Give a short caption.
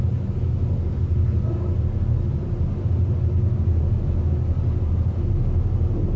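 1971 traction elevator car riding down its shaft.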